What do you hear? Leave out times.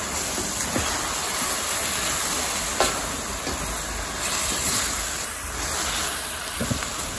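Diced chicken and zucchini sizzling steadily in an enamelled steel pan as they are stirred with a slotted spoon, with a few light scrapes and taps of the spoon against the pan.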